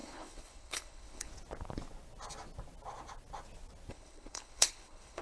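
Pen writing "2.5" on a paper sticky note: faint scratching strokes with a few light clicks.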